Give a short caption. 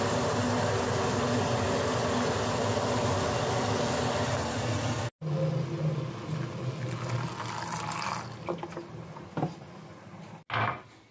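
Water poured from a steel bottle into a stainless steel saucepan.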